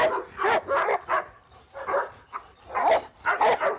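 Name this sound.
dog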